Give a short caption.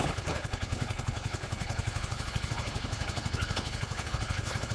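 Suzuki Burgman 400 scooter's single-cylinder four-stroke engine idling steadily, its exhaust giving an even, rapid pulsing beat, with a few faint clicks over it.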